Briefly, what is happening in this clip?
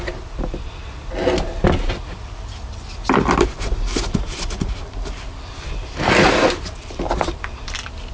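Irregular plastic knocks, scrapes and rustles from handling a plastic gear-oil jug and a hand-pump bottle as the oil is poured in and the pump head is fitted and screwed on.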